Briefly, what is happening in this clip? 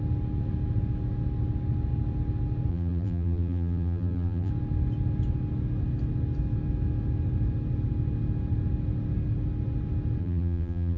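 Airbus A350-900 cabin noise from its Rolls-Royce Trent XWB engines and airflow: a loud, steady low rumble with a few steady humming tones.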